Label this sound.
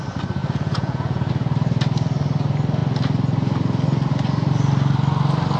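engine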